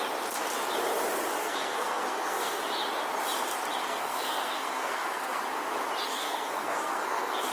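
Steady outdoor background noise, an even hiss with no single clear source, with short high bird chirps scattered through it every second or so.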